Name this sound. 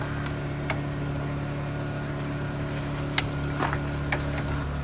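machine hum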